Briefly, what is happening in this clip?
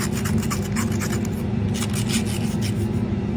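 A cat's claws scratching at an emery nail file in irregular rasping strokes, over a steady low hum.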